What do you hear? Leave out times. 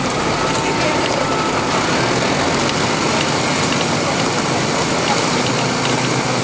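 Inside a Nova Bus RTS city bus: its Detroit Diesel Series 50 diesel engine running with a steady drone, and scattered clicks and rattles from the bus body.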